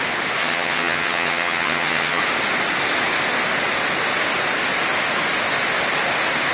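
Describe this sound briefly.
Waterfall: white water pouring down stepped rock ledges and crashing into a pool, a steady hissing rush with no change in level.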